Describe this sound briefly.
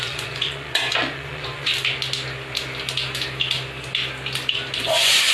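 Fenugreek and mustard seeds crackling and popping in hot oil in a kadai.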